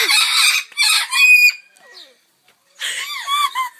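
Talking birds calling loudly in a run of calls with bending pitch. The calls drop away for about a second midway, with only faint calls, then start up loud again.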